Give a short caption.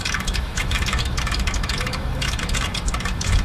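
Oil with a melting pat of ghee sizzling faintly in a wok on a portable gas burner, a steady fine crackle over a low rumble.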